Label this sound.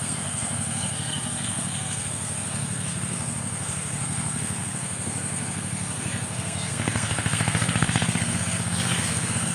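engine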